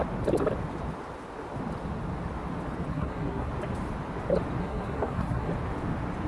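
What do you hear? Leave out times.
Steady low outdoor background rumble with no speech, broken by a few soft knocks and scuffs.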